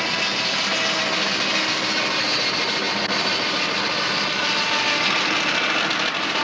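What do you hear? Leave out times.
Large circular saw running through a heavy timber beam.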